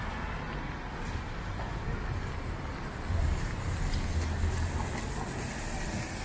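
City traffic on rain-wet streets: cars passing with a steady hiss of tyres on the wet road. A vehicle's engine rumbles low as it passes, swelling for a couple of seconds about halfway through.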